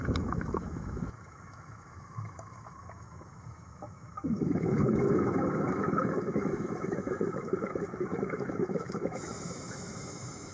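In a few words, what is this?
scuba regulator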